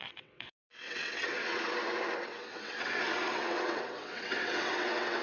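Abrasive cut-off saw (chop saw) grinding through metal stock. It starts about half a second in, after a brief gap, and runs loud and steady, swelling and easing a few times as the disc bites into the cut.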